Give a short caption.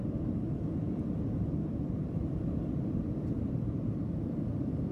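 Steady low roar of a Boeing 737's jet engines and rushing air heard inside the passenger cabin during the climb after takeoff, with no change in pitch or level.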